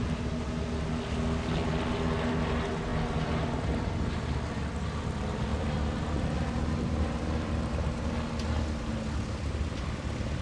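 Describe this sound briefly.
Piston engines and propellers of a formation of three biplanes droning steadily overhead during a flypast. Several engine tones overlap and drift slightly in pitch.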